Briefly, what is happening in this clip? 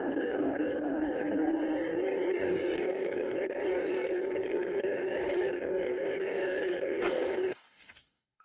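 Howler monkey roaring.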